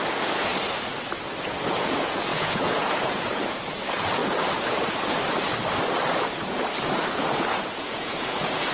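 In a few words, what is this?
ocean waves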